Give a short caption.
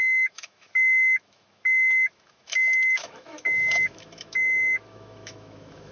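Ignition key rattling.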